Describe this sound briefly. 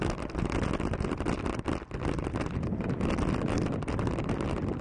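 Steady rumble and wind buffeting on the microphone while riding a bicycle along a rough dirt track, with many small jolts and knocks from the bumps.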